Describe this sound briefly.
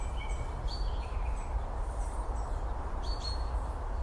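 Small birds chirping and calling on and off over steady low background noise.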